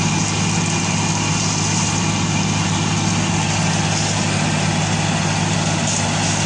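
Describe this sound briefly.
A heavy engine running steadily.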